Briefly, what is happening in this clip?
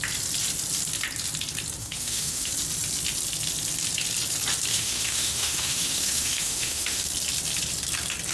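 Water jet from a garden hose spraying against a rough plastered wall and splashing onto wet floor tiles: a steady hiss with constant spatter.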